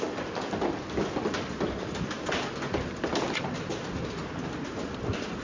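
Footsteps on wet stone paving: irregular clicks and taps over a steady outdoor hiss, a few sharper ones about halfway through.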